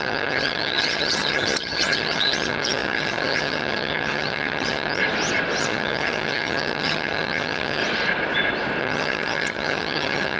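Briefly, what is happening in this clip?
Light rain making a faint, steady hiss, with small birds chirping and twittering throughout.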